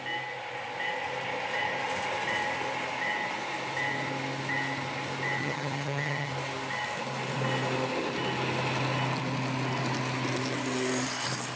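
Model diesel locomotive running on a layout: a steady low hum under a hiss of running noise, with a high ding repeating about twice a second that stops about six and a half seconds in.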